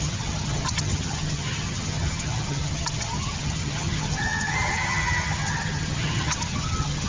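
A rooster crowing once, a long call about four and a half seconds in. A few sharp clicks and a steady low hum sit under it.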